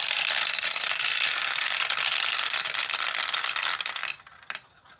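Steel marbles clattering down through the stacked plastic cubes of a Q-Ba-Maze 2.0 marble run, a dense stream of rapid clicks and rattles that stops about four seconds in. A couple of single clicks follow near the end.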